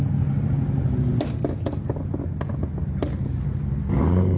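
Car engine running at low speed with a steady deep rumble. Several sharp clicks come in the middle, and there is a brief louder surge near the end.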